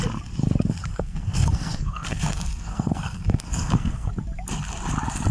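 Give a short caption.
Sea water sloshing and churning around a camera held at the surface, heard as an uneven low rumble with small splashes and clicks.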